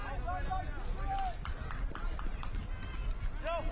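People's voices calling out over a steady low outdoor rumble, with a quick run of about six sharp knocks around the middle.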